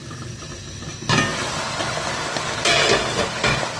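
Carrots simmering in water in an aluminium pan, a steady bubbling hiss that starts suddenly about a second in. A loud, sharp metal clank comes about two and a half seconds in, and a lighter one follows shortly after.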